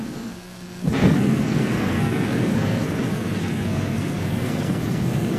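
Underwater explosive test charge detonating about a second in: a sudden blast, followed by a long rumble that keeps going.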